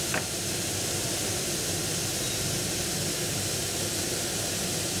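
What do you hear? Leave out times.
Steady hissing workshop noise around a pneumatic uPVC profile machine.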